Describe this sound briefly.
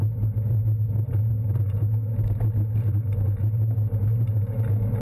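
Loud, steady low rumble of wind and road vibration on a handlebar-mounted GoPro Hero 2 on a moving bicycle.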